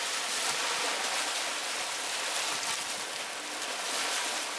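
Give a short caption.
Small waves breaking and washing up the sand at the water's edge, the surf swelling and fading in repeated surges.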